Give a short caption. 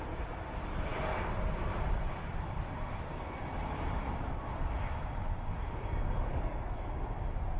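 Jet engines of a four-engined Airbus A340 at takeoff thrust during its takeoff roll: a loud, steady rumble, heaviest in the low end.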